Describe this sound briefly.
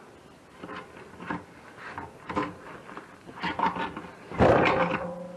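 A thin metal tool scraping and clicking along the steel gasket channel of a wood-furnace firebox door as the old rope gasket is pried out.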